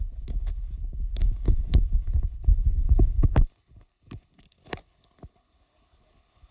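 Handling noise on a phone's microphone: low rumbling thumps and rubbing with sharp clicks as the phone is moved, stopping abruptly about three and a half seconds in, then a few faint clicks.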